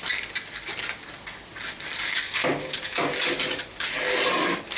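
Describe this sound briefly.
Kitchen knife cutting through a head of cabbage on a bamboo cutting board, with irregular knocks of the blade on the board and the crisp crunch of cabbage leaves being cut and pulled apart by hand.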